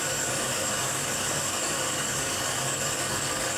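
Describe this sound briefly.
Kitchen tap running hard, pouring cold water into a plastic measuring jug.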